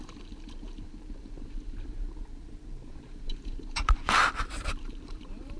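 Small outboard kicker motor running steadily at trolling speed. About four seconds in, a sharp knock and a brief scrape come as a bent trolling rod is lifted out of its holder on a hooked fish, with another knock near the end.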